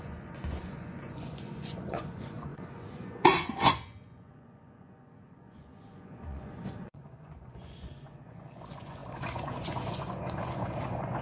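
Cooking in a stainless-steel stockpot. There are small clinks and splashes as carrot and potato pieces go into the simmering sauce, then two loud metal clanks about three and a half seconds in as the lid is set on. Near the end comes a louder rustling splash as onion pieces are dropped in.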